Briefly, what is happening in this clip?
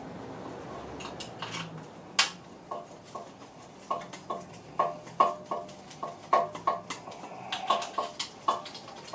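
Cordless drill-driver undoing bolts on an engine.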